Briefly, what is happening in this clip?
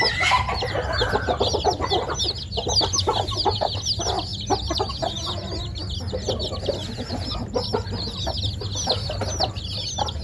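A brood of week-old chicks peeping without pause, many quick high cheeps overlapping.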